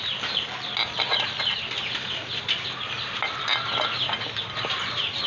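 Chickens clucking, with a few sharp clicks about a second in and around three and a half seconds in, over a faint steady low hum.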